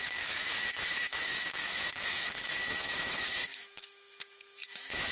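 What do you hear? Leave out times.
A wood lathe turning tool cuts a spinning wooden blank, making a loud, steady scraping noise.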